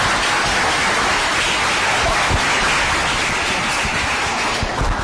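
Audience applauding: many hands clapping together, starting abruptly and dying away near the end.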